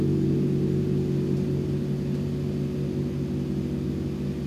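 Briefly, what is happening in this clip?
Large hanging gongs played softly, giving a low, sustained hum full of overlapping tones.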